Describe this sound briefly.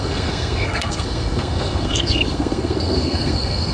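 Rural outdoor ambience.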